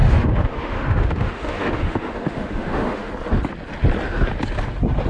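Polygon Xquareone DH9 downhill mountain bike ridden fast over a dirt trail: wind rushing over the camera microphone with a continuous clatter of knocks and rattles as the bike and tyres hit the rough ground.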